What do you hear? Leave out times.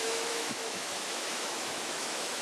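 Strong wind rushing through the fronds of coconut palms, a steady, even rushing noise with no let-up.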